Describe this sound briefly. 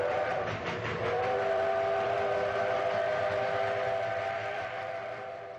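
Steam locomotive chime whistle blowing two long blasts, each sliding up into its chord, over the noise of the running train.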